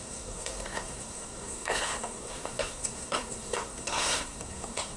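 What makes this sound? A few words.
stirring spoon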